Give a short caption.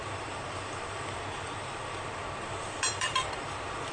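Stainless-steel dishes clinking.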